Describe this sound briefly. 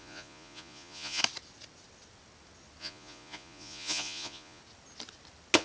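Magic: The Gathering trading cards sliding and flicking against each other as they are moved one at a time from the front to the back of a small stack in the hands.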